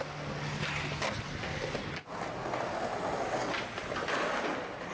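Skateboard wheels rolling over concrete, with sharp clacks of the board popping and landing.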